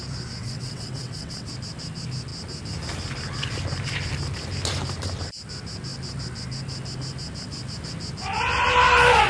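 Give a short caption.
Steady, fast-pulsing high chorus of forest insects throughout. Over it, an Asian elephant calls.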